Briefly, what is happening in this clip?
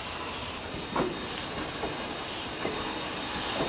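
Norfolk & Western 475, a 1906 4-8-0 steam locomotive, moving slowly past close by with a steady hiss of steam that grows louder as it nears. A thin high steady tone runs under the hiss, and there are a few short metallic knocks.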